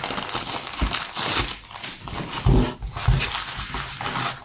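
Clear plastic packaging crinkling and rustling as a rolled diamond painting canvas is slid out of its sleeve and unfolded by hand, with two low thumps about halfway through.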